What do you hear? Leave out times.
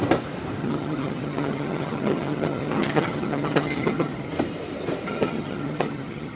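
Running noise of a heritage railway coach heard from an open window: a steady rumble and rush of air, with the wheels clattering over rail joints in irregular clicks.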